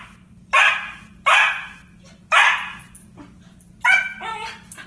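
Siberian husky puppy barking at her own reflection in a dark window: four sharp barks, then a couple of higher, more tuneful husky 'talking' yelps near the end.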